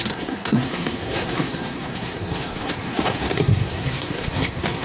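Cardboard parcel being handled and opened by hand: scattered rustles and taps, with one sharp knock about 0.5 s in.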